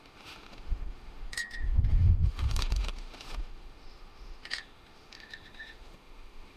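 Ice cubes dropped into a ceramic mug of coffee, clinking against the mug several times, some clinks leaving a short ring. A low rumble comes around two seconds in.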